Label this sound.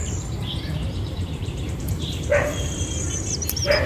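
dog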